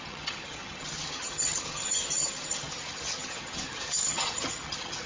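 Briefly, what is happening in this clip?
Eating at the table: forks clicking and scraping on plates along with chewing, in irregular clusters of short, sharp clicks.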